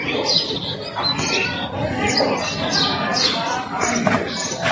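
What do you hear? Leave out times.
Birds chirping over and over in short, falling notes.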